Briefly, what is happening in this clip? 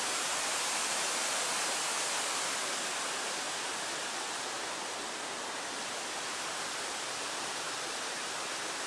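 Steady rushing of fast-flowing water, unbroken throughout.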